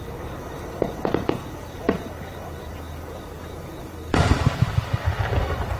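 Aerial fireworks shells bursting: a quick cluster of five sharp bangs about a second in, then one much louder boom about four seconds in that rolls on in echoing rumbles.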